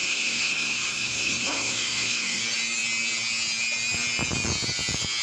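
Steady high hiss and hum of a power tool working steel, with the hum stopping a little after four seconds in, followed by a quick run of knocks.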